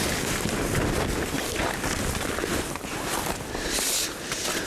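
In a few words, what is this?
wind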